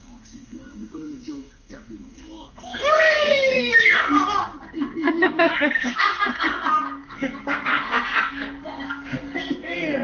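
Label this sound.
toddler laughter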